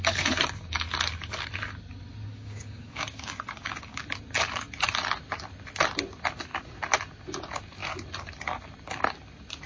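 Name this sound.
plastic bag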